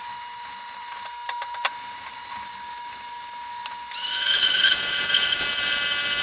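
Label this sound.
pressure washer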